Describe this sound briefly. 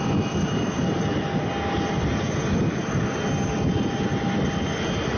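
Business jet's turbofan engines running on the ground: a loud, steady rush with a constant whine through it.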